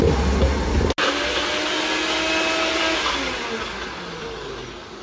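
Personal bullet-style blender grinding raw mango: first a couple of sharp plastic clicks as the cup is set on the motor base, then the motor runs steadily and, in the last couple of seconds, its pitch falls and it fades as it winds down.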